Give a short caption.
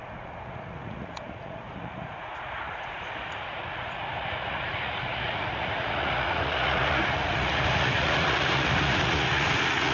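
Boeing 737-800's CFM56 turbofan engines during the landing roll just after touchdown.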